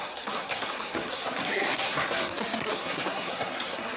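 Members of parliament thumping their wooden desks, the customary applause of the house, as a scatter of knocks that thickens into a dense run about two and a half seconds in, over a murmur of voices in the chamber.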